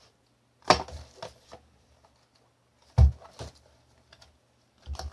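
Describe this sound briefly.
Cardboard watch packaging and its plastic wrapping being handled and opened: scattered knocks and taps of the box against the table.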